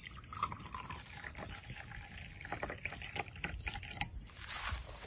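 A hot drink poured from a stainless-steel vacuum flask into a steel tumbler, the stream splashing and frothing as the cup fills. A steady high-pitched buzz runs behind it.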